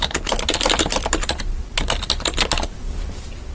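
Computer keyboard typing: a quick run of keystrokes for about a second and a half, a brief pause, then a second short run that stops about three seconds in.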